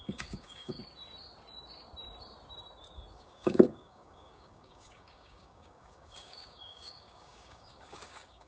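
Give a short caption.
A small songbird singing short phrases of quick high notes, repeated several times. Dull thumps and knocks break in now and then.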